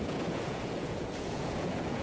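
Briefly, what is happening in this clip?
Ocean surf.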